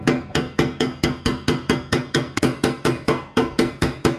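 Hammer rapidly tapping a screwdriver braced against the fuel-tank sending unit's retaining ring, about six metal-on-metal strikes a second, each with a short ring. The ring is being driven round to free the old sending unit.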